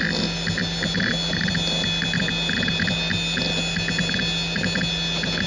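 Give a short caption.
Hitachi DK32CJ-36MC 10,000 RPM SCSI hard drive under boot load: irregular bursts of rapid head-actuator seek clicking over a steady spindle whine.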